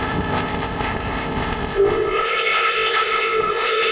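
The locomotive's warning signal sounds one long steady blast starting about two seconds in, over the steady running rumble of the train heard from the cab.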